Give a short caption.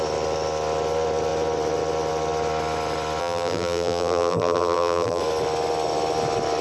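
A steady droning hum built of several unchanging tones.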